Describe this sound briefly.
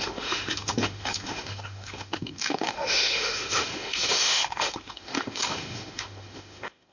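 People chewing and crunching food close to the microphone, with many short crisp bites and wet clicks.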